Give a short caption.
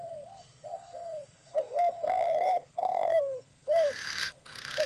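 Spotted dove and green pigeon calling back and forth: quick runs of short cooing notes repeat again and again.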